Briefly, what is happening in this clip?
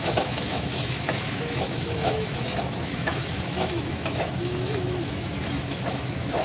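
Cabbage, pea and potato curry sizzling as it is fried down in a metal kadai, with a steel spatula scraping and clicking against the pan as it is stirred.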